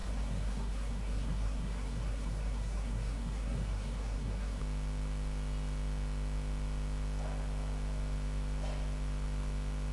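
Steady electrical mains hum on the recording, unchanging throughout, with two faint brief sounds near the end.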